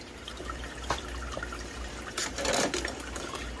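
Water trickling and dripping in an AeroGarden Bounty's tank as its pump circulates the water, over a low steady hum. A brief louder rustle about two and a half seconds in.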